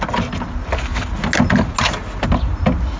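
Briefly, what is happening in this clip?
Heavy 12-volt AGM car battery being handled into its tray: a run of knocks and clunks of the battery case against the mount.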